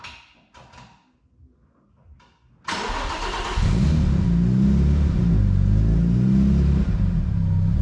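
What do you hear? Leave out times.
The rebuilt 2.8-litre V6 of an Audi A4 B5 being started: scattered clicks and knocks.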